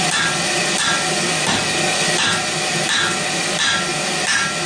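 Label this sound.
hammer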